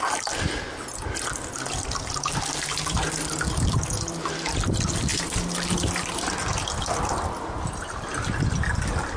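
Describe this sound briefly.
Water trickling and splashing into the basin of a shrine's purification fountain (temizuya), uneven with many small splashes and drips.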